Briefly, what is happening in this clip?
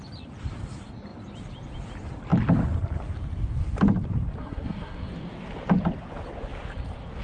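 Solo paddling in an Old Town Penobscot 164 canoe: paddle strokes and water splashing and lapping against the hull, with wind buffeting the microphone.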